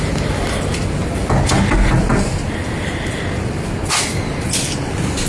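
A quick run of four or five sharp knocks and clacks about one and a half seconds in, then a single click a couple of seconds later, over quiet outdoor background noise.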